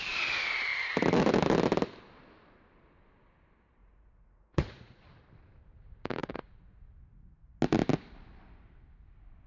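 Fireworks going off: a sharp bang, then a hiss with a whistle falling in pitch that breaks into a loud burst of dense crackling. About four seconds in comes another sharp bang, followed by two short crackling bursts.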